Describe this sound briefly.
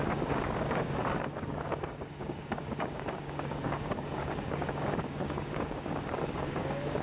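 Motorboat engine running steadily at towing speed with a low hum, over wind and water-spray noise.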